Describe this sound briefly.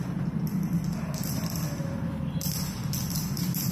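Irregular light clicks and rustles of hands working a rubber band around a glass test tube, over a steady low hum in the room.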